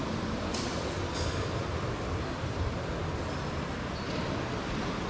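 Steady low rumble of exhibition-hall background noise, with a few brief faint high-pitched sounds about half a second in and again near the end.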